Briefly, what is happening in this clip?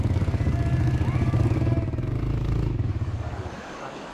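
ATV (quad bike) engine running with a steady, pulsing throb while riding through a shallow river.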